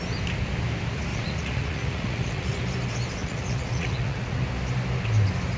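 Scattered short bird chirps over a steady low rumble.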